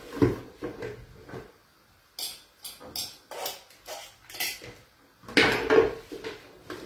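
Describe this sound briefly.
Metal hand-cranked food mill (passaverdure) clanking and scraping in irregular knocks as cooked greens are worked through it.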